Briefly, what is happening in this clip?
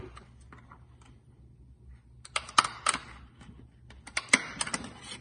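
A hand stapler driving staples through Velcro and a laminated plastic sheet.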